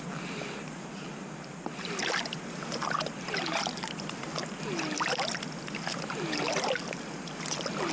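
Soft water-filter flask being dipped and filled in lake water: quiet sloshing and gurgling, with repeated glugs of bubbles starting about two seconds in.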